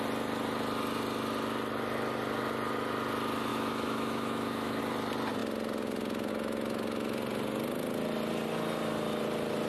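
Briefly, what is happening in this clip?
Single-cylinder Honda GX390 engine of a BCS 740 two-wheel tractor running steadily while driving a flail mower.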